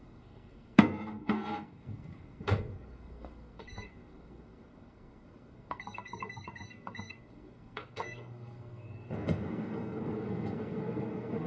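Toshiba microwave oven being loaded and started: a few knocks of the door and the plate, then a quick series of short button beeps, followed by a thunk and the oven's steady running hum.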